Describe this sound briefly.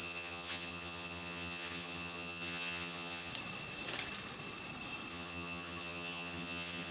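Steady, high-pitched chorus of crickets or similar insects, unbroken throughout. A handful of sharp clicks or snaps punctuate it.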